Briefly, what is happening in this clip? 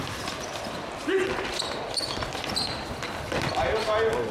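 A futsal ball being kicked and bouncing on a hard court.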